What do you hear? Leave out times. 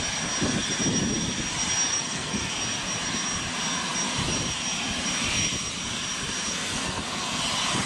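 Boeing C-17A Globemaster III taxiing, its four Pratt & Whitney F117 turbofans running at taxi power.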